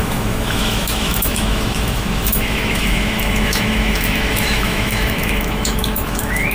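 A hand squishing and mixing water-soaked rice (pakhala) in a steel bowl, making wet squelches and many small scattered clicks.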